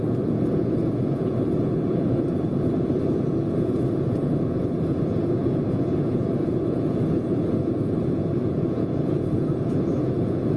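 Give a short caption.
Steady cabin noise inside a Boeing 767-200 descending on approach to land: a dense, even rumble of engines and airflow heard through the fuselage at a window seat over the wing.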